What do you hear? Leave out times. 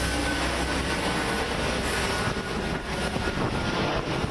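Steady airport apron noise beside a parked airliner.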